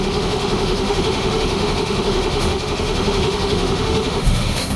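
Ford Pinto engine cranking on its starter motor in a cold start after four months of sitting, turning over steadily without catching. A single louder pop comes about four and a half seconds in, and the cranking stops soon after.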